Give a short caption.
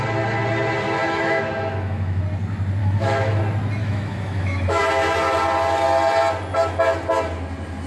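A CSX GP40-2 diesel locomotive sounds its horn in several blasts.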